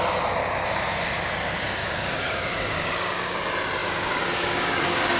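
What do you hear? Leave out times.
Large radio-controlled scale model of an AS350 Écureuil helicopter running on the ground, lifting off and flying: a steady whine of its drive and rotor blades that swells and fades as the model moves about and passes by.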